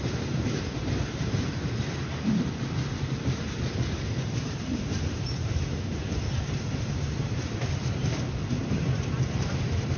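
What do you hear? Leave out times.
Railway passenger carriage running along the track, heard from on board: a steady, loud rumble of wheels on rails.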